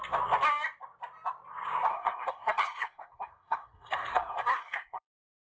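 Chickens clucking and calling in a string of short, pitched calls that cut off abruptly about five seconds in.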